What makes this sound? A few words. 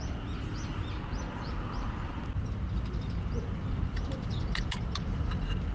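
drink can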